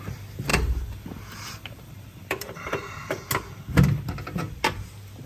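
Clicks and knocks of a key turning the latches on a screw compressor's sheet-metal enclosure panel, a string of short sharp clicks with heavier knocks near the start and about three and a half seconds in.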